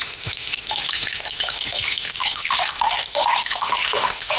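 Liquid poured from a glass bottle into a small glass tumbler, with irregular splashing and drips.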